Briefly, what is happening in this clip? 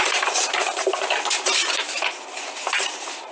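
Paper and plastic being handled at close range: a rapid, irregular run of small rustles, crinkles and light clicks, as of a model kit's instruction sheet and bagged parts being turned over and put aside.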